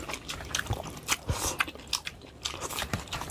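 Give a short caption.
Close-miked eating sounds: fingers squishing and mixing rice and curry gravy on plates, with chewing and lip-smacking, a dense run of irregular clicks and smacks.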